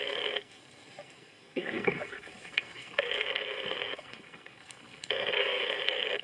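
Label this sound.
animal bell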